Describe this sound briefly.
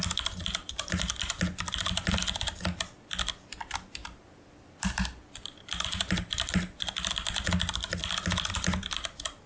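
Typing sound test on a Varmilo VA87M tenkeyless mechanical keyboard with Cherry MX Brown switches and double-shot PBT keycaps. Quick, dense keystrokes come in runs broken by a few brief pauses. The board's stabilizers sound very thocky, and it has some slight ping.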